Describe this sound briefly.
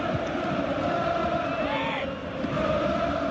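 Stadium crowd of football supporters chanting and singing together, a steady, unbroken noise of many voices.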